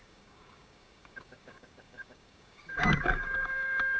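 A clatter about three seconds in, then a loud, steady pitched tone with several overtones that keeps sounding.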